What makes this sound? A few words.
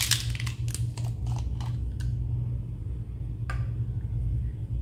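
ink bottle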